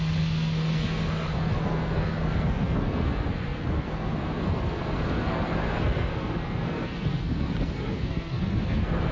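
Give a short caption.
Wind rushing over the microphone of a moving motorcycle, over the steady drone of the bike's engine at cruising speed.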